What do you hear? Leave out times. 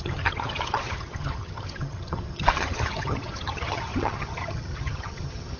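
River water splashing and sloshing at the bank in irregular bursts, with gusts of wind rumbling on the microphone.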